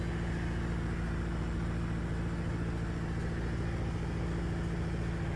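CubCrafters Carbon Cub's piston engine and propeller droning steadily in flight, heard inside the cockpit.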